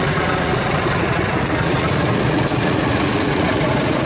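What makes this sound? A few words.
diesel locomotive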